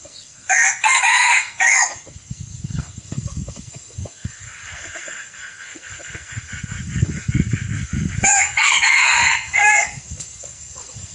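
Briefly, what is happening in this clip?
Roosters crowing.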